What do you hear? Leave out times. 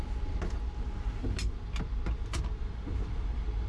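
Sunrise Seto sleeper train running, heard from inside a sleeping compartment: a heavy low rumble with scattered knocks and clicks.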